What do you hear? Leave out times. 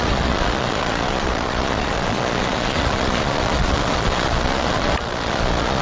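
Wind buffeting the microphone over a steady wash of gentle surf on the shore.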